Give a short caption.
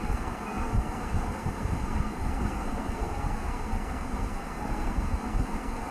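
Steady low rumbling background noise with a fluttering, wind-like buffeting, carried over a video call's audio.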